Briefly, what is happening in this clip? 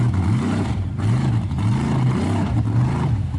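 Mud truck's engine revving hard, its pitch rising and falling over and over as its big lugged tyres churn through deep mud.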